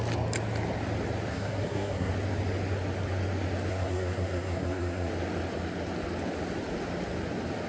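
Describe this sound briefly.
Shallow creek rushing over rocks and riffles, a steady wash of running water.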